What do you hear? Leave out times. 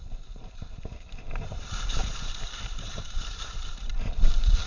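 Skis hissing and scraping over groomed snow through fast turns, mixed with wind rushing over the microphone.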